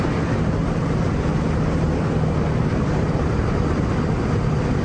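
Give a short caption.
Ducati Scrambler Sixty2 motorcycle's air-cooled L-twin engine running steadily at expressway cruising speed, under heavy wind and road noise.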